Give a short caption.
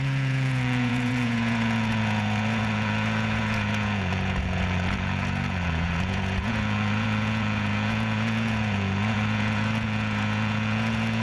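A vehicle engine running under way. Its pitch holds steady for long stretches.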